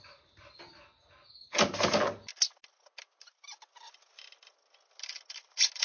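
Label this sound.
starter motor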